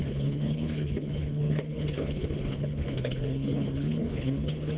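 Ford Fiesta XR2 rally car's engine running hard at fairly steady high revs, heard from inside the stripped cabin, with a gritty crackle of mud and stones hitting the car's body and underside.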